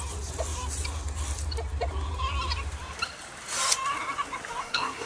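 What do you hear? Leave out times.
Domestic chickens clucking.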